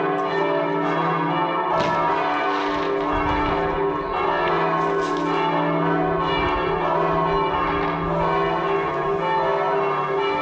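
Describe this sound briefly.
Church bells ringing on and on, several bells overlapping, ringing in the new year.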